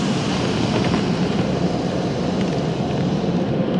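Automatic car wash working over the car, heard from inside the cabin: a steady rush of water spray and wash machinery.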